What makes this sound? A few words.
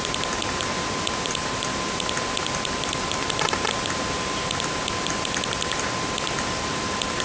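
computer keyboard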